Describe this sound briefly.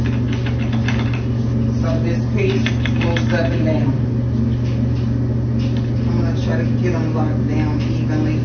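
A steady low hum runs throughout, with faint voices and scattered light clicks and taps from a hand screwdriver turning a screw into a particleboard panel.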